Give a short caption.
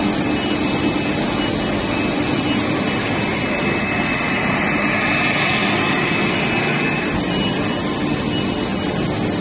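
Cable co-extrusion line running: steady machine hum and whir with faint high whines.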